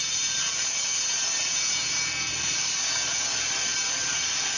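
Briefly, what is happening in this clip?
Table saw ripping a sheet of 6 mm plywood: a loud, steady cutting noise over the motor's hum, beginning abruptly.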